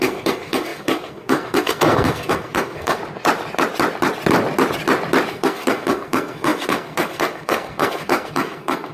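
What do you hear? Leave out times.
Fireworks firing at close range.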